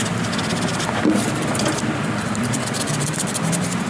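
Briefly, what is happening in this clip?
A wooden rocking chair being hand-sanded with a sanding sponge: scratchy back-and-forth rubbing strokes.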